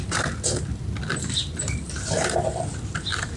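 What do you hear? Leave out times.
Quails pecking at and tearing fresh kale leaves: quiet, irregular pecks and leaf rustles.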